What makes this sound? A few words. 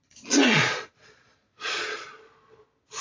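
breathing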